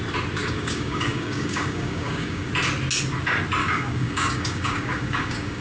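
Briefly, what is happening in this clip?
Light, irregular clicks and taps of small hard parts being handled.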